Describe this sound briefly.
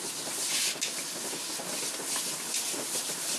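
Cloth pad rubbing wax mastic into a thin sheet of wood veneer: faint, irregular scuffing strokes of cloth on wood.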